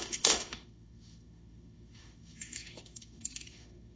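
Clear plastic bag crinkling and loose brass 5.56 mm SS109 rifle cartridges clinking together as a hand rummages through the bag, loudest in the first second. Then a few faint clicks and rustles as a single cartridge is picked out and handled.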